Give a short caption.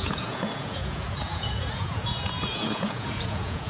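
Outdoor ambience: birds chirping in short repeated calls over a steady high insect drone, with a low rumble underneath.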